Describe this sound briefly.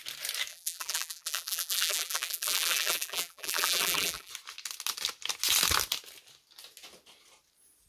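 Foil wrapper of a Panini Score 2021 football card pack being torn open and crinkled by hand.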